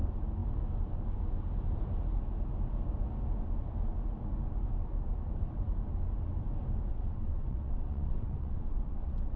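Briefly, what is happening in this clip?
Steady road noise inside the cabin of a 2005 BMW 730d diesel automatic saloon cruising at motorway speed: an even low rumble of tyres and engine that stays level throughout.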